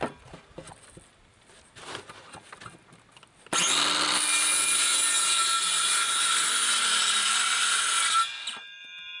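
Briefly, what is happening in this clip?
Parkside 20V cordless circular saw cutting through an OSB board. The motor's pitch sags lower as the blade bites.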